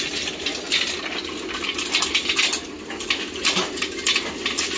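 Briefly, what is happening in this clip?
Metal handcarts loaded with tubs of grain rattling and clinking as they are pushed over concrete, with many small knocks over a steady rolling rumble.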